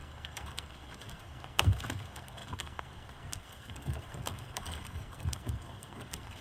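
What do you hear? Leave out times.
Light rain pattering steadily on the river, with scattered knocks and taps as fish and cast net are handled in the bottom of a small boat.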